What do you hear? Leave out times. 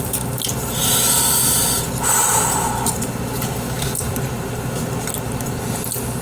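Mouth sounds of a man eating Chapagetti black-bean-sauce instant noodles with chopsticks: chewing with a few soft clicks.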